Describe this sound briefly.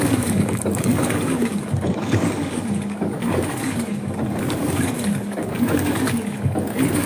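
Top-loading washing machine agitating a load of jeans on the normal cycle.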